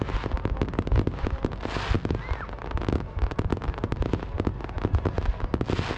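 Fireworks finale barrage: aerial shells and fan-shaped ground fireworks firing and bursting in rapid succession, many sharp bangs a second. Stretches of crackling hiss swell about two seconds in and again near the end.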